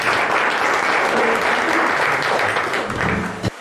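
An audience applauding, a dense run of clapping that cuts off suddenly near the end, leaving a faint, steady wash like surf.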